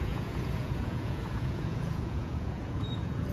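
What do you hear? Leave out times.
Busy city street ambience: a steady rumble of road traffic close by, with faint indistinct voices of people around.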